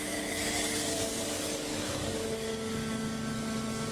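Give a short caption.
Injection moulding machine running.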